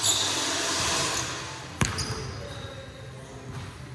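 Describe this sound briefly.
A basketball bouncing on a hardwood gym floor.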